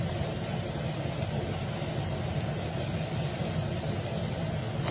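Steady low rumble of kitchen machinery, under chopped onion being stirred with a metal ladle in a hot stainless wok, with a short ladle scrape about five seconds in.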